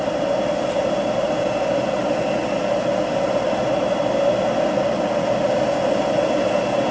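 A steady, unchanging drone with an even hiss and a strong low hum.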